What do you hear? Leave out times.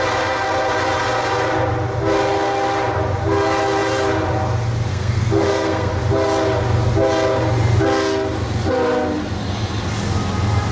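Air horn of an approaching CSX freight train's lead diesel locomotive sounding a string of about six blasts, mostly long with one shorter, over the steady low rumble of the train.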